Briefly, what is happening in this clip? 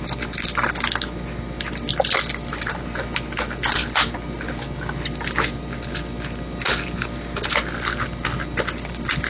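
Cellophane shrink wrap crackling and crinkling as it is picked at and peeled off a plastic Blu-ray case.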